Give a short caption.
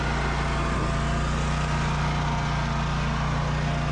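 Exmark zero-turn mower engine running steadily as the mower drives across the lawn and up a ramp onto a trailer.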